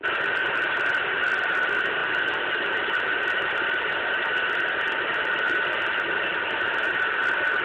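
President Jackson AM/FM-SSB CB transceiver's speaker giving out loud, steady static hiss with a high, steady whistle through it. It starts suddenly just after the start, as the radio receives on channel 30 with no voice coming through.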